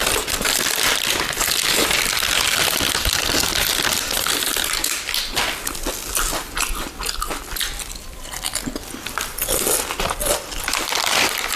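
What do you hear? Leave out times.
Close-miked crunching and chewing of crisp Balaji potato wafers, a dense run of sharp cracks that goes on without a break.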